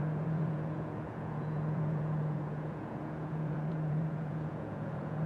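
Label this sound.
ship engine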